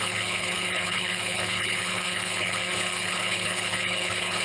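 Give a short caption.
Aerochute powered-parachute microlight's engine and propeller running steadily in cruise flight, a constant drone with rushing air.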